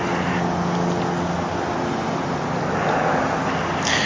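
Steady outdoor street background with a faint, even engine hum from distant traffic.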